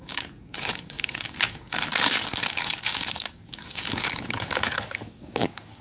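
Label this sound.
plastic wrapper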